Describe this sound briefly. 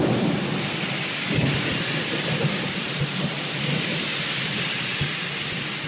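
Heavy downpour hissing steadily on pavement and a wet road, with water pouring off a roof edge. Thunder rumbles in again and again.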